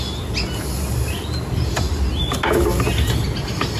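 Birds chirping in the background over low outdoor noise, with one sharp click a little over halfway through as small carburettor parts are handled and fitted by hand.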